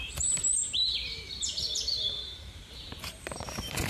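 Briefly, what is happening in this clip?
Plastic sheeting rustling and crinkling as it is handled and lifted off a bed of succulents, in two long stretches, with small birds chirping throughout.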